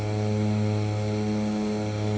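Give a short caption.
De Havilland Canada DHC-6 Twin Otter's PT6A turboprop engine and propeller running at take-off and climb power, heard from the cabin beside the engine.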